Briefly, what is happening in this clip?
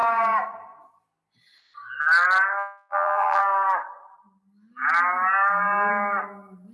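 Recorded domestic cow mooing: four long, low calls, the first the longest.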